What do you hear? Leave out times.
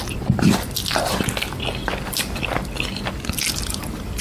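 Close-up eating sounds of Samyang cream carbonara ramen noodles.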